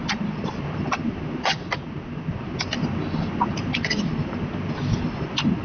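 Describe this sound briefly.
Close-up chewing of grilled pork belly and kimchi.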